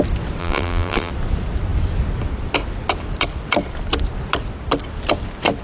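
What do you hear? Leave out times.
Small hatchet striking a green wooden stake braced against a log.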